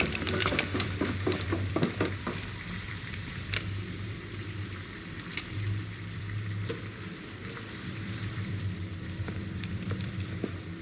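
Crackling hiss over a low steady hum, with a quick run of clicks and knocks in the first couple of seconds and a few single clicks after.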